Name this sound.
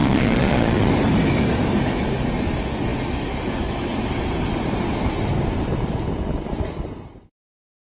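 train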